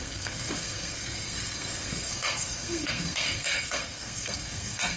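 Curried egg bag sizzling in a pot while a metal spoon stirs it. The spoon scrapes and knocks against the pot about six times in the second half.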